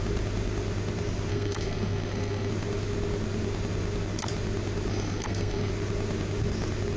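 Three sharp computer mouse clicks, the second and third about a second apart, over a steady low hum.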